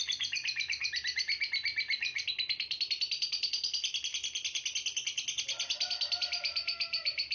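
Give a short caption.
Lovebird giving a long, rapid, high-pitched chattering trill (the 'ngekek panjang' call). It runs almost without a break.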